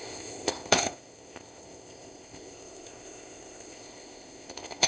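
A glass bowl clinking against a frying pan as diced bell peppers are tipped in: two sharp clinks about a second in and another near the end, over a quiet sizzle of orzo sautéing in ghee and oil.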